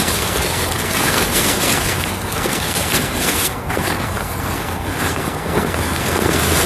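Rustling and crinkling of a nylon backpack rain cover being pulled over a pack and drawn around it, with a steady low wind rumble on the microphone.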